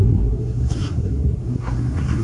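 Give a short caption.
Axial SCX24 Deadbolt 1/24-scale RC crawler working its way over rock: a steady low hum, with a handful of short scraping, crunching bursts as its tyres and chassis grind on the stone.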